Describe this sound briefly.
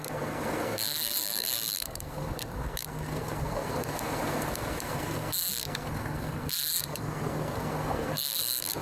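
Yamaha 150 outboard motor running steadily at trolling speed, a low even hum under the rush of wind and water at the stern.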